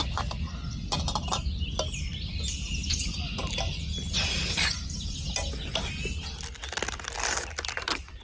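Small birds chirping in the background, with scattered sharp clicks and knocks throughout and a steady low rumble underneath.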